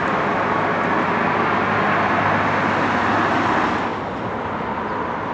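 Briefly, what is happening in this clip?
Outdoor road traffic noise: a steady rush of passing vehicles.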